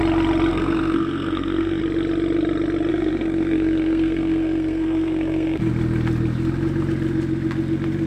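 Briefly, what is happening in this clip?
BMW 335i's N54 twin-turbo straight-six running.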